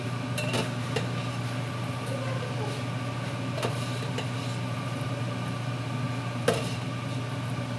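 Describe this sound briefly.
Kitchen utensil knocks, a knife and tools against a cutting board and cookware, about five sharp knocks spread out.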